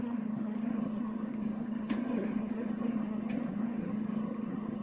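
A steady low mechanical hum, like an engine idling, with a couple of faint clicks.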